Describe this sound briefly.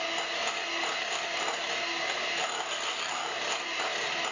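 Electric hand mixer running at a steady speed, its beaters whisking batter in a glass bowl.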